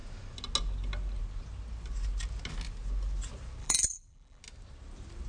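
Light metallic clicks and clinks of an adjustable wrench working on the hub of a plastic blower wheel on a fan motor shaft, then one sharp metal clank about four seconds in as the wrench is set down on concrete.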